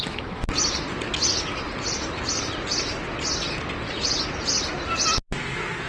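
A bird chirping repeatedly, short high chirps about twice a second, over a steady background hiss. The chirps stop a little after four and a half seconds in.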